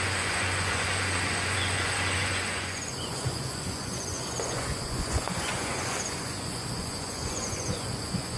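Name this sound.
insects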